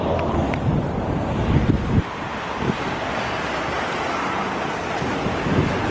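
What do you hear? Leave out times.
Fountain water splashing in a steady hiss.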